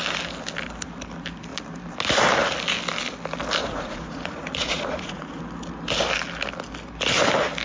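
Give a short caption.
Fingers and fingernails pressing and raking through a tub of coarse moth crystals, crunching and crackling in short bursts.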